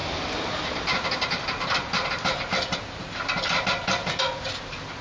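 Work boots clanking on the rungs of an aluminium extension ladder as a man climbs it: irregular metallic knocks and taps in clusters, starting about half a second in.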